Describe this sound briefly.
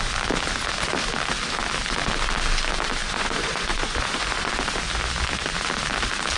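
Steady rain falling, a dense patter of individual drops over an even hiss of rainfall.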